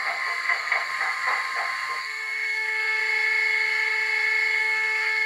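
Bachmann Class 25 model locomotive's DCC sound decoder playing its diesel engine sound through the model's small speaker. A pulsing engine note settles about two seconds in into a steady high whine.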